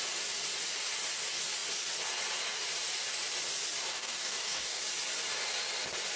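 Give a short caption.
Hand-held plasma cutter torch cutting through 3 mm steel plate at 18 amps: a loud, steady hiss of compressed air and arc.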